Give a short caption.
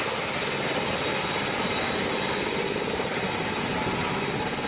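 Sikorsky S-61 twin-turbine helicopter in low flight on departure: a steady, loud rotor chop with turbine whine.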